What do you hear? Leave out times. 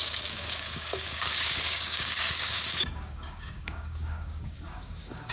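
Potato patties with pork stuffing frying in hot oil in a pan, sizzling.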